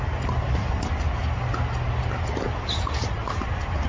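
Sounds of tennis play: a scatter of sharp knocks from the ball being struck and bouncing and from footsteps on the court, the loudest about four seconds in, over a steady low rumble.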